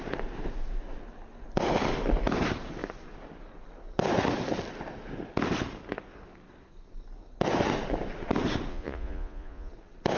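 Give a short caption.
Winda 'Fish Tank' 500-gram consumer firework cake firing.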